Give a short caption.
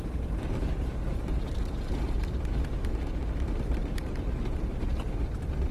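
Suzuki Jimny being driven on a dirt road, heard from inside the cabin: a steady low rumble of engine and tyres on the unpaved surface.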